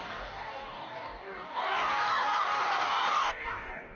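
Basketball gym crowd: a murmur of voices, then about two seconds in a loud cheer that cuts off suddenly about a second and a half later.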